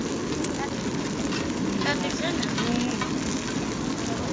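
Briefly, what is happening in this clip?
Shredded cabbage and carrot sizzling steadily on a large flat griddle pan, with a metal spatula scraping and clicking against the pan now and then, over a steady low rumbling noise.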